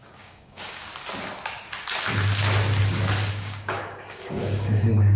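A man humming a low, steady wordless "hmm" twice while thinking, each about a second and a half long, the second louder. A sharp click comes right at the start.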